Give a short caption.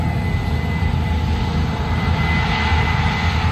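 Combine harvester cutting beans, its engine running as a steady low drone with a faint, steady high whine over it.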